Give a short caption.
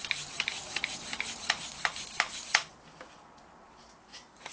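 Silca Tattico bicycle mini pump worked by hand to inflate a flat tyre.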